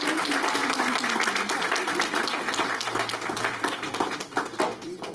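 Audience applauding after a speech: dense clapping that thins out to a few scattered claps near the end.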